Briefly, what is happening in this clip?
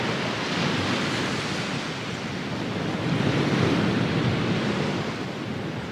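Small sea waves breaking and washing up a sandy beach.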